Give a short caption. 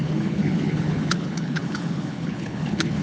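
Car engine running with a steady low hum, heard from inside the cabin, with a scattering of sharp clicks.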